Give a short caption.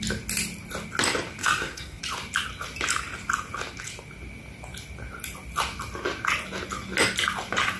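Close-up eating sounds: a person chewing a mouthful of fried instant noodles, many small wet clicks and crunches at an irregular pace.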